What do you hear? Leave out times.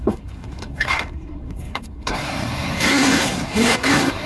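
Wood lathe spinning a small turned box lid in a chuck while it is cut and sanded to refit it: stretches of hissing, scraping tool and abrasive on the wood that start and stop, over a low motor hum.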